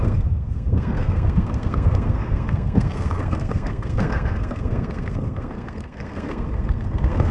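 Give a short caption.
Mountain bike descending a gravel trail at speed: steady rumble and rattle of the tyres and bike over the surface, with wind buffeting the microphone.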